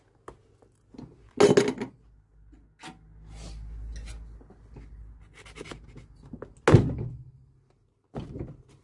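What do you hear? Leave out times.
Old leather sole and welt being pulled off a welted shoe with pincers, the welt stitches already broken.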